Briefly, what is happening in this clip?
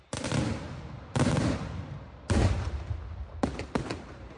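Daylight aerial fireworks going off in rapid volleys.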